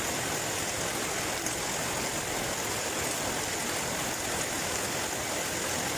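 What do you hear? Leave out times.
Steady rain, an even rushing hiss that holds without change.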